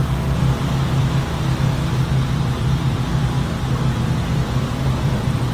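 A steady low rumbling drone with an even level throughout and no separate events.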